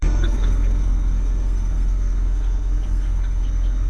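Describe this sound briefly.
Steady low rumble of a vehicle's engine and road noise.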